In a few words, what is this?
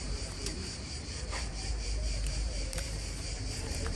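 insect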